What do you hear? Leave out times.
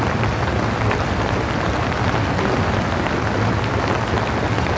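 Steady rain falling and pattering.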